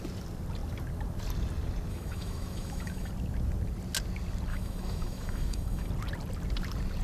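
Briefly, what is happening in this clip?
Steady low rumble of wind and water around a kayak drifting on choppy open sea.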